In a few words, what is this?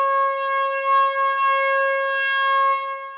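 air horn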